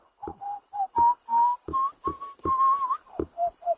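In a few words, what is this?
whistling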